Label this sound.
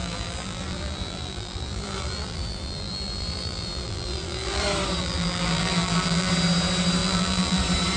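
drone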